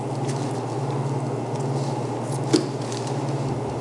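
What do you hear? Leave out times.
Knife trimming silver skin from a sirloin tip of venison on a stainless steel table: soft cutting with a few sharp clicks of the blade or trimmings against the steel. A steady low hum runs underneath.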